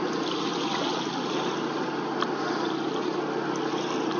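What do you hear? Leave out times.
A boat's engine running with a steady low drone, with water splashing and trickling over it.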